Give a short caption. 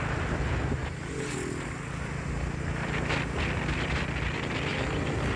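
Motorcycle engine running steadily while riding along a road, heard from the bike itself, with a constant low rumble.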